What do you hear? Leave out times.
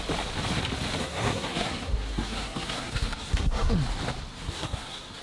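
Many hollow plastic ball-pit balls clattering and rustling against each other as they shift about, a dense crackle of small knocks.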